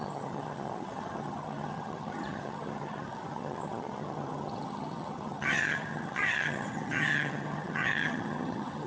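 A crow cawing four times in a row, the caws evenly spaced a little under a second apart, over a steady low background rumble.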